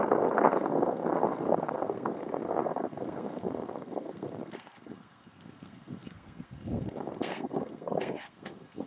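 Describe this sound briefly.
Sheep grazing and moving in grass close by: irregular short tearing and crunching sounds.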